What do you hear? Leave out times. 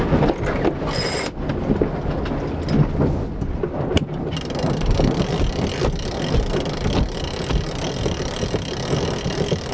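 Wind buffeting the microphone and water rushing along a sailboat's hull as the boat tacks, with a few knocks from gear on deck.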